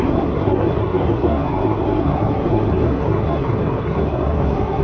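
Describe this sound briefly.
Steady cabin noise inside an Embraer E190 airliner in flight: airflow and its twin GE CF34 turbofan engines make an even, unchanging drone, heaviest in the low rumble, with a faint high whine on top.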